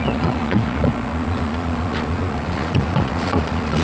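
A horse's hooves knocking on the wooden deck of a small trail bridge: a handful of irregular hollow clomps, the loudest just under a second in, over a steady low hum.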